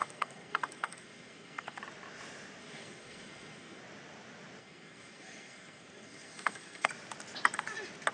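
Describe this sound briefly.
Table tennis ball clicking.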